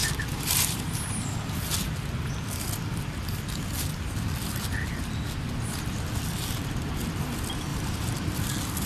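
A macaque feeding on food scraps: two short, sharp rustles about half a second and half a second in, then faint scattered clicks and rustles, over a steady low outdoor rumble.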